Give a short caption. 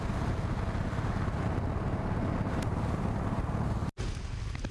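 Fuel-injected Harley-Davidson Heritage V-twin running at road speed, with heavy wind buffeting on the microphone.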